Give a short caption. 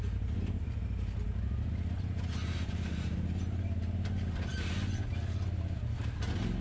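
Side-by-side UTV engine running steadily as it drives down a rough, washed-out trail, with occasional knocks and rattles.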